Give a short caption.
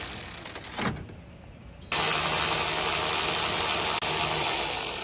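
Cordless electric ratchet running in two runs.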